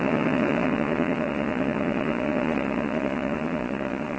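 Steady radio hiss with a faint hum underneath, on an air traffic control radio channel with no one talking.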